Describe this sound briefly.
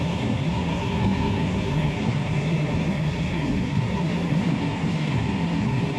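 Hitachi hydraulic excavator's diesel engine running steadily at close range, with an even low drone and no change in speed.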